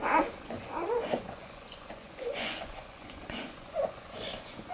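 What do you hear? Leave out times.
Newborn Australian Shepherd puppies nursing, giving short soft squeaks and grunts at irregular moments, with brief wet smacking sounds.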